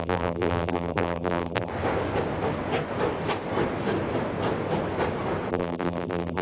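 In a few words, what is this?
steam train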